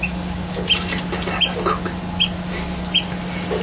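Newly hatched chick peeping: five short, high-pitched peeps, about one every 0.7 seconds, over a steady low hum.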